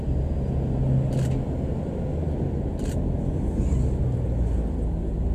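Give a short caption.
KiHa 40 series diesel railcars running, a steady low diesel rumble, while one railcar rolls slowly to a stop.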